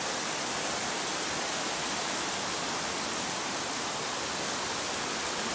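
Small mountain stream running over rocks, a steady, even rush of water.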